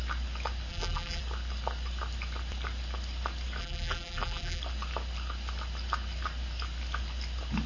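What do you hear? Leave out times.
Siamese cat lapping water from a glass mug: a quick, steady run of small clicks from its tongue, over a low steady hum.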